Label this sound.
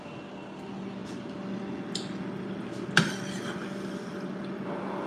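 frying oil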